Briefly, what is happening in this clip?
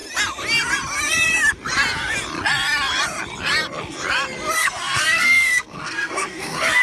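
Pigs calling: many short, high-pitched squeals in quick succession.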